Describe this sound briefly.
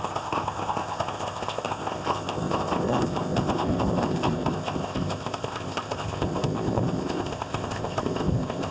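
Rain falling steadily in a thunderstorm, a dense spatter of drops hitting a surface, while low rumbles of thunder swell and fade several times.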